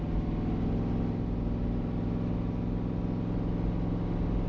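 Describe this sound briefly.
Turbocharged LS V8 in an S-10 pickup heard from inside the cab, running steadily at cruise.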